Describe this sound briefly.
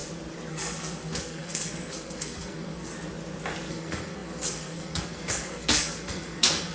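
Soccer ball footwork on a concrete floor.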